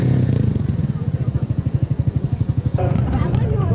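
Homemade motorcycle with a Zaporozhets car engine running with a rapid, even beat. It is cut off about three seconds in by voices.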